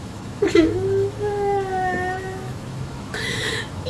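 A woman's voice making one long, slightly falling whimpering wail in mock sadness, followed by a short breathy sound near the end.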